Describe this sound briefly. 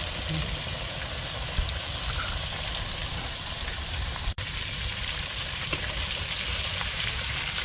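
Pieces of red snapper fish sizzling steadily as they fry in hot oil.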